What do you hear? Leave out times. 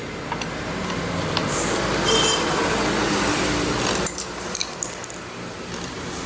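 A few light metal clinks from hand tools being handled against the motorcycle's engine covers.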